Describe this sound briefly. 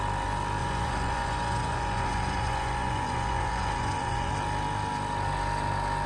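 1948 Evinrude Sportsman 1.5 hp two-stroke outboard motor running steadily under way, a constant high note over a low drone with no change in speed.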